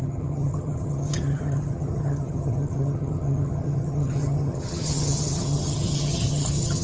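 Colored pencil shading on paper: a soft, faint scratchy hiss of the strokes, brighter and hissier in the last couple of seconds, over a steady low hum.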